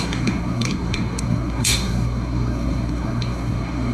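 Light metal clicks and clinks of wrenches on a brass flare fitting as it is tightened, with one sharper click a little under two seconds in, over a steady low hum.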